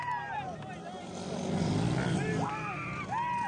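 Racing dirt bike engines revving hard, their pitch repeatedly climbing, holding and dropping with throttle changes and gear shifts, with a louder, rougher rush near the middle as a bike passes close.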